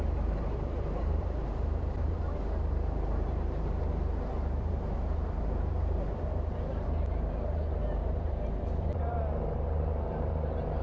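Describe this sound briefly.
Steady low engine drone of a river cruise boat under way, with a slow, regular throb.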